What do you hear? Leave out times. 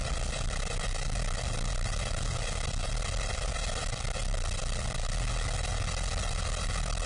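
Very loud, heavily distorted and clipped steady noise with several constant tones running through it.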